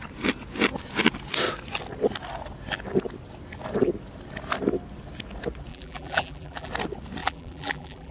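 A person gulping down a drink, a quick irregular string of gulps and wet swallowing clicks.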